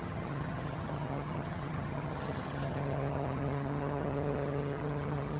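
Road traffic: a car driving past on the road, a steady rumble of tyres and engine, with a faint hum coming in about halfway through and rising slightly in pitch.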